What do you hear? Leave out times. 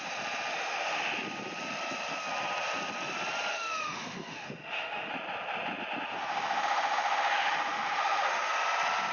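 The electric drive motor and gears of a radio-controlled scale model Tatra 130 truck whine steadily as it churns through loose sand, over a gritty grinding of sand under the tyres.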